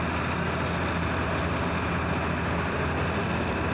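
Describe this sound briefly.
A motor vehicle's engine running steadily, with a low hum over broad noise and faint voices.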